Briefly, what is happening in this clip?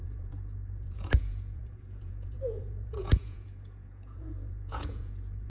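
Sharp metal clicks of tweezers handling a metal wick clip while a wooden wick is set into a candle container.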